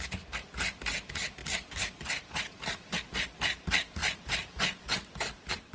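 A hand-held coconut shredder scraping strands from the flesh of a fresh coconut half, in quick, even, repeated strokes about four a second.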